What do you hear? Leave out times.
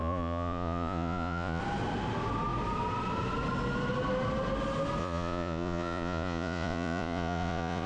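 Rome Metro Line A train pulling out of an underground station. Its electric motor whine holds steady.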